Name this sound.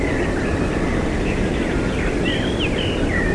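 nature ambience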